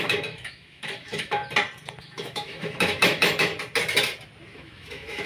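Quick clicks and light metallic clatter in three or four bursts with short pauses, from a 12-volt popcorn machine and the popcorn in its glass cabinet.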